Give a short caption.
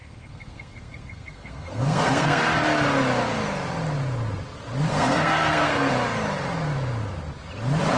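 2015 Hyundai Equus's 5.0-litre V8 heard at its exhaust tips.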